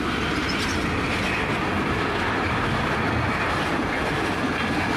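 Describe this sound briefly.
Diesel-hauled container freight train passing.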